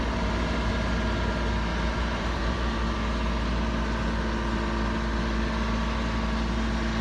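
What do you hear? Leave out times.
Mitsubishi Minicab kei truck's engine idling steadily.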